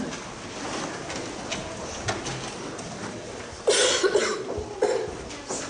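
A person coughing, several quick coughs about three and a half seconds in and one more a second later, over faint rustling and small knocks as a congregation sits down in wooden pews.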